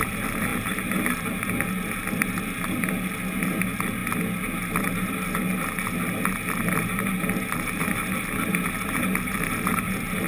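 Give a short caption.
Steady drone of a moving vehicle's engine, with road and wind noise, holding even throughout.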